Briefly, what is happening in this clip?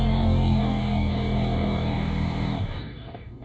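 Vortex mixer motor running with a steady hum while a paint bottle is held on its cup.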